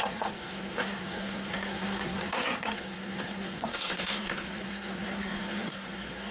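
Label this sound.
handling parts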